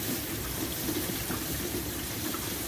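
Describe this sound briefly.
Steady rain falling and splashing onto a wet surface and puddles.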